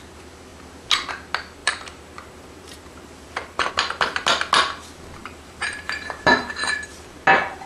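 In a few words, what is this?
engine parts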